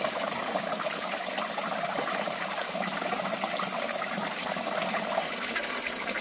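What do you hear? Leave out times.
Water running steadily.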